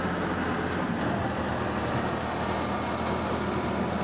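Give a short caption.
Engine of an open-air tourist tram running as it drives along, a steady hum with whining tones.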